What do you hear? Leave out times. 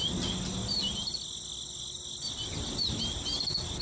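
Cattle mooing.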